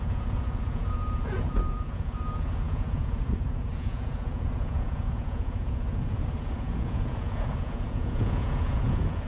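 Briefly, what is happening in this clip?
Semi tractor's diesel engine idling steadily.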